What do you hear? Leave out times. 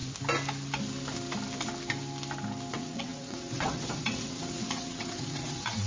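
Julienned carrots sizzling as they stir-fry in hot oil in a nonstick frying pan, with chopsticks clicking against the pan as they are stirred.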